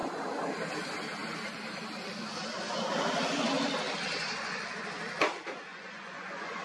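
Southwest Boeing 737's jet engines running as the airliner rolls along the runway: a steady rushing noise that swells a little midway. A single sharp knock comes about five and a half seconds in.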